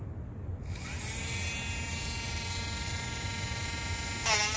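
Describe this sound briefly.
A rotary tool spinning a sanding wheel, grinding old glue off an RC tire's rim and bead.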